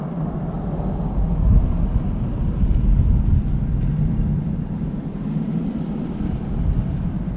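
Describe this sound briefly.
Winter storm outdoors.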